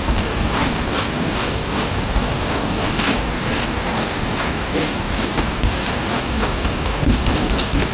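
Wooden spatula stirring and pressing buttered crushed Oreo crumbs: soft gritty scraping with scattered light clicks, and a few louder knocks near the end.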